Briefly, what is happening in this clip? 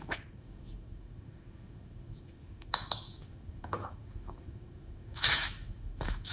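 Small plastic toys and containers handled by hand: scattered clicks, taps and snaps of hard plastic parts and lids, with quiet gaps between.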